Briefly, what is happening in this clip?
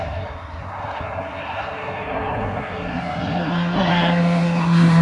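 Turbofan engines of an American Eagle regional jet at takeoff power on the takeoff roll. They build steadily louder with a low steady hum and a slightly rising whine.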